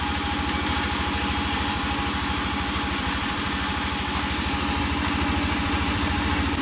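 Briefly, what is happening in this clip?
Large sawmill band saw running steadily while teak timber is ripped into planks, its drive humming at a constant pitch.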